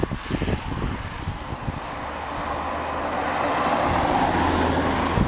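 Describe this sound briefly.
Road noise as cyclists ride past.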